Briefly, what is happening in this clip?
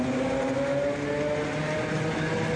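Electric train gathering speed from the platform, its traction motor whine rising steadily in pitch and growing louder over the last two-thirds. Before that there is a steady high tone and a couple of clicks.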